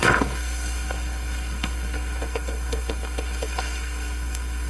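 A sharp click as a refrigerator door opens, followed by a faint steady hum with a few light ticks and rattles.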